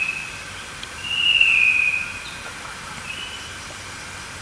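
A bird whistling: two long whistled notes, each falling slightly in pitch, then a short, slightly higher note about three and a half seconds in, over a steady background hiss.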